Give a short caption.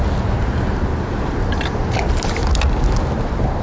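A few scattered sharp clicks from handling a spinning rod and reel, over a steady low rumble.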